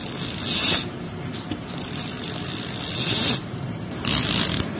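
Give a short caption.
Spinning fishing reel's clicker ratcheting in short bursts as the reel is turned.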